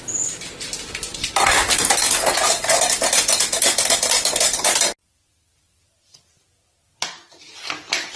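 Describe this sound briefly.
Household clatter of dishes and cutlery in separate bursts.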